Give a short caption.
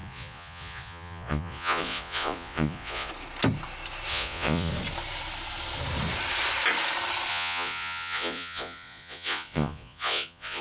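Ratchet wrench clicking in irregular spurts under the truck as the engine-oil drain plug is worked loose.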